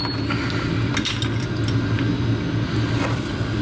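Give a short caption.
A steady low mechanical hum, with small clicks and knocks from hands working the coolant hoses and fittings here and there.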